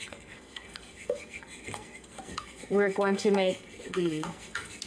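Metal wire whisk beating raw eggs in a glass bowl, its wires clicking rapidly against the glass. A voice is heard briefly a little past the middle.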